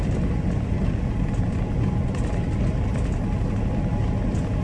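Steady low rumble of road noise inside a moving vehicle's cab, with tyre noise from the road.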